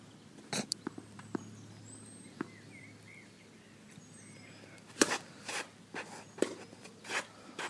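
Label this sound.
tennis racket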